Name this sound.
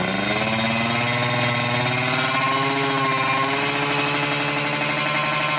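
motorcycle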